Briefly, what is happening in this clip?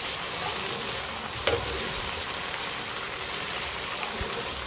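Chicken, mushroom and capsicum sizzling in oil in a non-stick pan.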